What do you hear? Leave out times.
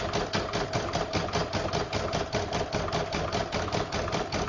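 Computerized embroidery machine stitching out the final round of an in-the-hoop design.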